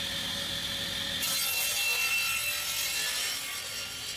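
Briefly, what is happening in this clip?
Sliding table saw running, its circular blade cutting through a thin wood panel, with a steady high whine under the sawing noise.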